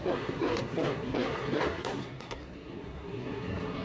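A quick run of about six knocks, roughly three a second, in the first two seconds, then only a low background.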